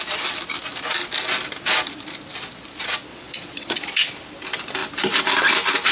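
Snap-off utility knife cutting through an expanded polystyrene (Styrofoam) board in a run of short, irregular strokes that come thicker near the end.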